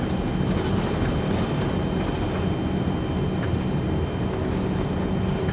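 Steady, loud rumble of a Boeing 747-200 heard inside its cockpit as it rolls down the runway on its takeoff run, engines at takeoff power, with a thin steady high tone over it.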